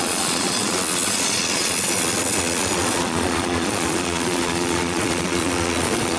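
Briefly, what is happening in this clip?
DR class 114 diesel-hydraulic locomotive running past under load, its diesel engine running steadily over the rumble of the train's wheels on the rails.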